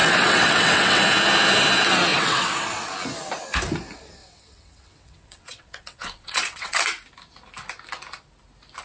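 Heat gun blowing steadily, then switched off about one and a half seconds in and spinning down. A single knock follows as it is set down, then quiet crinkling of greaseproof paper as hands press and smooth it around the wax candle.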